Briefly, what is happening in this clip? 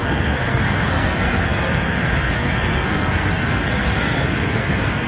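Ocean surf washing on the beach with wind buffeting the microphone.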